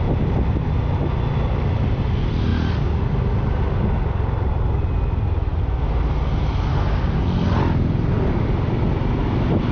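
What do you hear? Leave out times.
A vehicle driving along a road: steady engine and tyre noise with wind on the microphone, the engine pitch rising and falling a few times.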